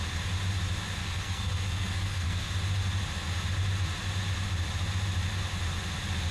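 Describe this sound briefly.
John Deere S670i combine harvester running steadily: a deep, even engine drone with faint steady whines above it.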